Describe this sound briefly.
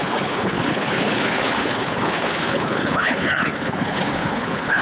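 Several go-kart engines running together as a pack of karts laps the track.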